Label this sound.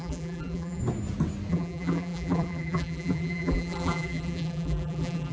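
freezer lid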